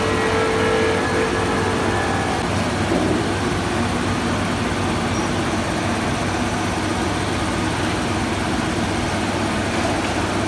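Glass washing machine running, its roller conveyor turning: a steady mechanical hum and rush of noise, with a whirring tone that fades out about two seconds in.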